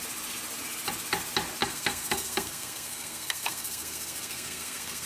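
Wooden spoon knocked against the rim of a metal cooking pot to shake it off after stirring: a quick run of about seven sharp taps, then two more a second later.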